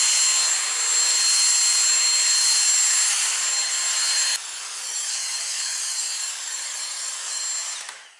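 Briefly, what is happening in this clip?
Cordless stick vacuum cleaner running with a steady high whine over its rushing airflow.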